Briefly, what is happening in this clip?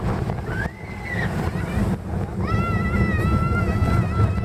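Expedition Everest roller coaster train running along its track, a heavy rumble with wind buffeting the microphone. Riders let out high-pitched screams.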